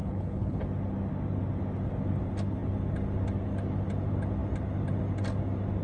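Steady drone inside the cabin of a 2001 Jeep Grand Cherokee cruising at highway speed around 2000 rpm: engine hum and road noise. A few faint ticks come in the middle.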